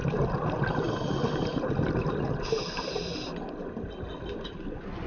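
Underwater sound of a scuba diver's regulator: bubbles gurgling from an exhaled breath, then the hiss of an inhaled breath about two and a half seconds in.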